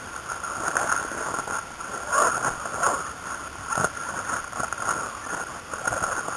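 Dry scrub rustling and crackling against someone pushing through it on foot, in an irregular run of short brushes and snaps.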